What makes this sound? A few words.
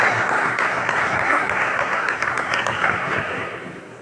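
applause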